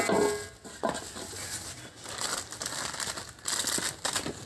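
Plastic and paper shopping wrappings rustling and crinkling in several separate bursts as groceries are unpacked, after a short, loud pitched sound right at the start.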